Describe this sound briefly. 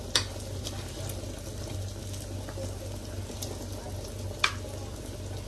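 A pan of fish cooking on a stove, giving a steady sizzle.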